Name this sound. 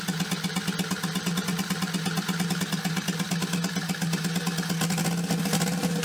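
motorcycle engine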